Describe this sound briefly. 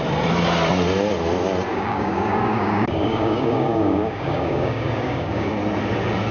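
Sidecar motocross outfits' engines racing: one engine holds steady at high revs.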